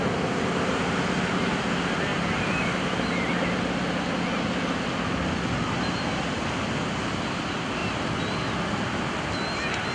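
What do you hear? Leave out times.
Distant drone of an SNJ-5 Texan's Pratt & Whitney R-1340 Wasp radial engine under a steady rush of surf and wind.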